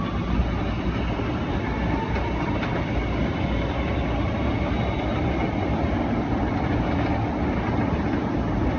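CTA Red Line rapid-transit train pulling out of the station and moving away: a steady rumble with a faint whine that rises in pitch during the first few seconds.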